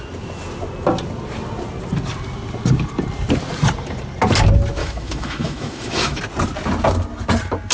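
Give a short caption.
Knocks and clunks of someone moving about in a tractor cab.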